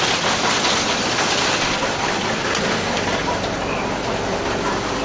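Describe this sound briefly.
Case IH Axial-Flow 7088 combine harvester running close by with its header and threshing gear engaged: a loud, dense, steady mechanical clatter.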